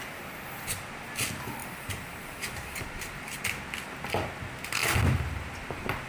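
Kitchen knife cutting and scraping through the rough, root-covered skin of a fresh elephant foot yam, an irregular run of crisp clicks and scrapes, with a heavier knock a little over four and a half seconds in.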